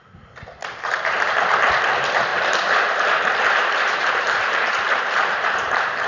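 Audience applauding at the end of a conference talk, the clapping starting about half a second in and keeping up steadily.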